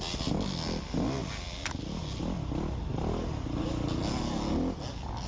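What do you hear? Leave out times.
Yamaha dirt bike engine ridden hard along an off-road race trail, its revs rising and falling continuously through the gears.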